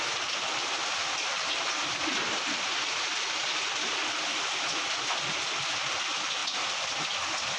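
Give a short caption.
Hailstorm: heavy rain mixed with hailstones pelting a brick-paved courtyard, a steady dense hiss flecked with tiny ticks of impacts.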